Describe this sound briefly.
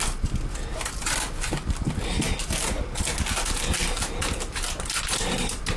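A metal spoon tapping and scraping in a foil container lined with baking paper, pressing down a biscuit crumb mix: an irregular run of small clicks and scrapes.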